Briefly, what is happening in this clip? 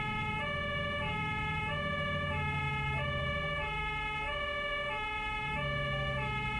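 German two-tone fire-engine siren (Martinshorn) alternating steadily between two pitches, with a truck's diesel engine running loudly underneath.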